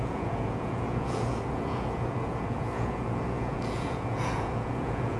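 Steady low hum with a noisy rumble, with a few faint short hisses and one sharp click near the end.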